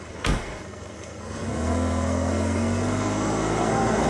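A single sharp click about half a second in. Just over a second later a car engine starts and runs steadily, its note rising slightly in pitch.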